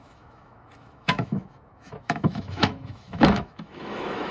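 Plywood drawer dividers and a wooden tabletop lid knocking and clunking as they are set into a large pull-out storage drawer, several knocks with the loudest about three and a half seconds in. Near the end the loaded drawer rolls shut on its metal slides with a steady rushing sound.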